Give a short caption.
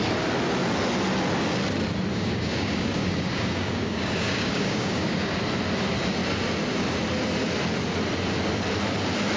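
Several flat-track racing motorcycles running together on a dirt track, their engines revving and easing off so the pitch rises and falls repeatedly.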